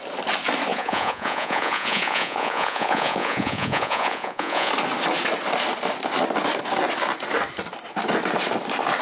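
Cardboard toy box being torn open by hand: a run of ripping and crackling cardboard noises with a couple of brief pauses.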